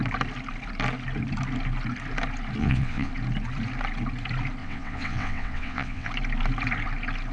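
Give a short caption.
Water splashing and rushing against a K1 racing kayak as it is paddled along a creek, continuous and unbroken, with a low steady rumble underneath.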